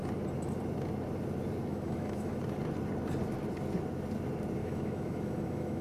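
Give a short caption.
Onboard running sound of a KiHa 182-40 diesel railcar of the KiHa 183 series, its DML30HSI diesel engine and wheels on the rail making a steady drone.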